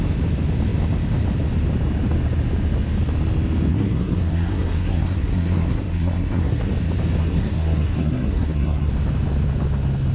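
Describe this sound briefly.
BMW touring motorcycle's engine running at road speed under heavy wind rush over the helmet-mounted microphone.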